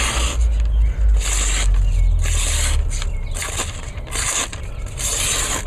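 Serrated edge of a Spyderco Delica 4 knife slicing through a hand-held sheet of notebook paper, about six short cutting strokes roughly a second apart, over a steady low hum.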